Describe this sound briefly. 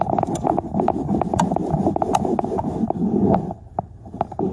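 A cloth being scrubbed hard on car floor carpet.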